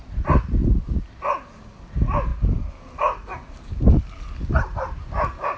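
Dogs barking, a run of short barks roughly one or two a second, as the dogs squabble among themselves. A low rumbling noise sits beneath the barks.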